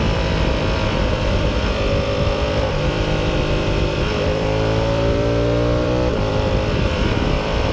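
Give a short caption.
Ducati 1299 Panigale's V-twin engine heard from onboard at speed on a race track.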